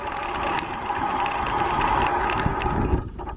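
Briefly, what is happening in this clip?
Traxxas Slash Ultimate RC truck driving: the brushless electric motor and geared drivetrain whine steadily over tyre noise and chassis rattle.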